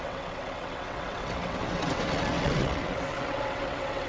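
Semi tractor's diesel engine running steadily as the truck creeps to slide the unlocked fifth wheel back along its rail, getting slightly louder around the middle.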